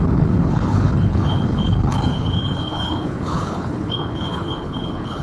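Chao Phraya Express Boat's engine running steadily under way, a loud low drone mixed with the rush of water and wind, with a thin high whine coming and going over it.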